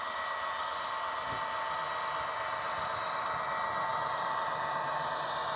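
Soundtraxx Econami sound decoder in a Bachmann model Class 66 playing a Class 66 diesel engine running under power through the model's small onboard speaker: a steady drone that holds one pitch.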